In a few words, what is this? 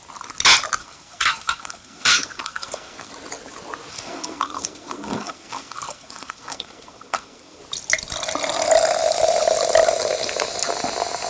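pouring drink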